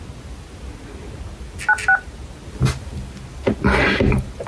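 Two short phone keypad tones (DTMF beeps) about two seconds in, as a phone number is dialled on a smartphone keypad. The rest is near silence, with a faint click and rustle near the end.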